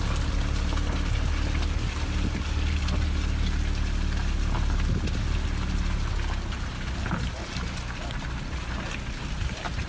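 A motor running with a steady low hum that drops away about three quarters of the way through, over a constant hiss with scattered small clicks.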